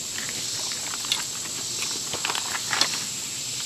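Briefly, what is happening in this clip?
Nylon backpack being handled and packed up.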